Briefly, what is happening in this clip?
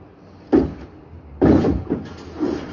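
Feet and hands thudding on wooden decking as a man jumps up and drops down into push-ups.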